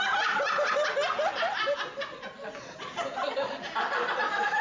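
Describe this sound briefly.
Audience laughing, many voices chuckling and snickering at once.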